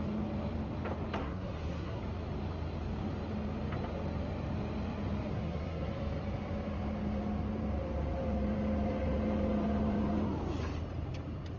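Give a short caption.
Excavator diesel engines running steadily.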